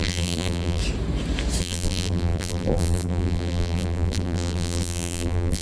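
A sheet of copy paper being folded and pressed flat by hand: faint rustling and rubbing strokes as fingers work the creases, with one light knock about three seconds in.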